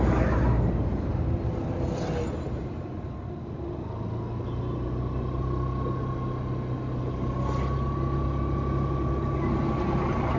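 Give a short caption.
Motor vehicle engine running steadily with road noise while driving.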